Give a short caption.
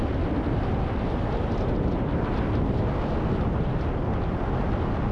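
Steady wind noise rushing over the microphone of a skier running downhill at speed, with skis sliding over spring snow underneath.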